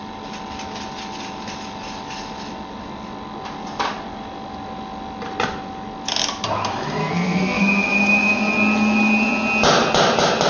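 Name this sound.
tool knocking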